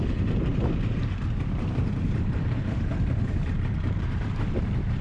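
Suzuki outboard motor running steadily at low trolling speed, pushing an inflatable boat through choppy water.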